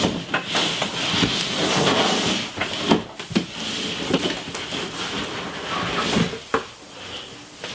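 Large cardboard toy box being opened: its parts slide against each other with a dry scraping rub as the lid and insert are lifted off, with several sharp knocks of cardboard along the way.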